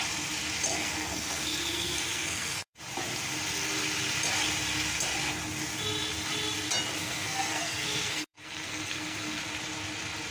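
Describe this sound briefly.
Spiced mixed vegetables sizzling in oil in a steel kadai, stirred with a metal spatula that clicks and scrapes against the pan.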